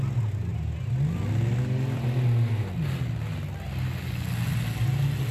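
Demolition derby pickup truck engines revving up and down repeatedly as the trucks push and ram one another, with a brief knock about three seconds in.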